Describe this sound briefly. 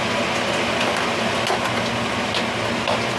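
Paella simmering in a pan: an even sizzling hiss, with four sharp pops as bubbles burst in the sauce.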